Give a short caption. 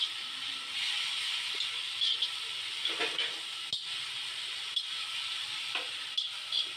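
Green chilli, garlic and coriander mash sizzling in oil in a hot pan, with a spatula scraping and stirring it against the pan now and then.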